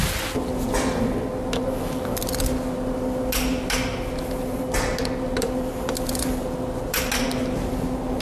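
A torque wrench and socket working the motor fixing bolts of a robot's belt-drive motor: a series of sharp, scattered metallic clicks as the bolts are tightened to torque. A steady low hum runs underneath.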